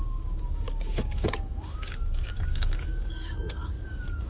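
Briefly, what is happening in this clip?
Police siren wailing, heard from inside a car.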